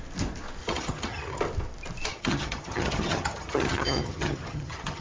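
Scattered knocks, clicks and scrapes of band gear being handled and set up, such as a stand being shifted on the floor, with a few short high tones about four seconds in.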